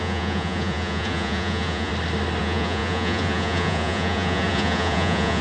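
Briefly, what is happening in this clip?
Deutz-Fahr Agrotron 180.7 tractor's diesel engine running steadily under load while pulling a power harrow and seed drill.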